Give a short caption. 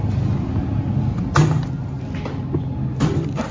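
Groceries being handled in a wire shopping cart: packaged items knocking and rustling against the cart.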